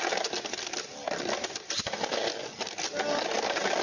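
Two Beyblade Burst spinning tops whirring and scraping across a plastic stadium floor, with many sharp clacks as they collide.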